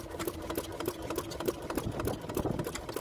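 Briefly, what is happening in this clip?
Several vintage stationary engines running together, giving a fast, uneven clatter of firing strokes and valve-gear knocks.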